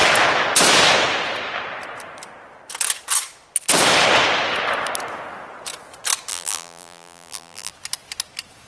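Three shots from an AK-pattern rifle: two about a second apart, then a third some three seconds later, each with a long fading tail. Small clicks and rattles follow near the end.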